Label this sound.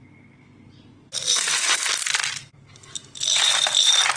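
mosaic tiles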